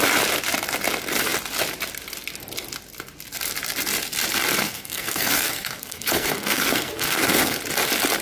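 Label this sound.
plastic bag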